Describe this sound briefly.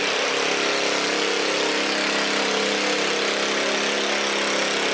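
Stock garden tractor's small engine running hard under load as it drags a weight sled through dirt: a steady engine drone with a loud hiss over it.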